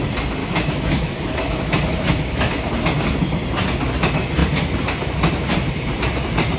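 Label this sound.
freight train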